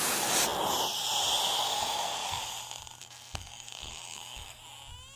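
Water sizzling on hot iron and flashing to steam. A loud hiss cuts back sharply about half a second in, then a fading sizzle runs on with scattered low pops and a brief rising squeal about four and a half seconds in.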